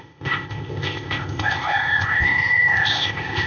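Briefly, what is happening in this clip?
A metal spoon clinking and scraping against a ceramic plate while mashing potato and sweet potato.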